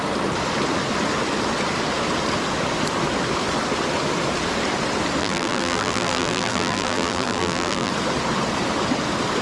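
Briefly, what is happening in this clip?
Rushing water of a mountain stream, a steady even rush with no breaks.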